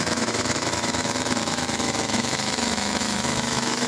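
Pull truck's engine running loud and steady, its firing pulses giving a dense rapid throb that holds one pitch.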